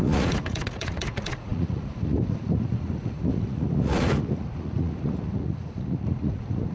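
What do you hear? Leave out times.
Low, uneven rumbling noise, wind- or surf-like, with sharp clicks cutting through it.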